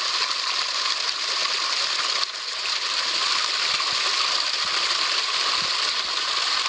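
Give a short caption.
Small mountain waterfall pouring onto rocks: a steady rush of falling water.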